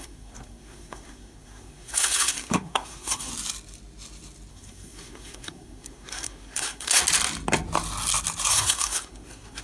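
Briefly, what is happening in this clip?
Small plastic containers being handled and plastic pearl beads and sequins poured out of them onto slime in a glass tray: a string of short rustling, rattling bursts with quiet gaps between, over a faint steady hum.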